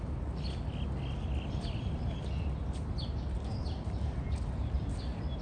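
Small birds chirping, with short high calls scattered throughout, over a steady low rumble.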